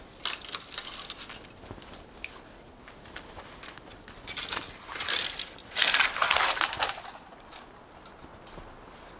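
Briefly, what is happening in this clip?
Dry branches being broken, with crackling and snapping.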